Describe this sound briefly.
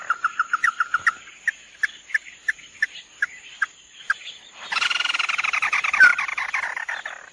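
Tikusan mata merah crakes, male and female, calling as a bird-trapping lure.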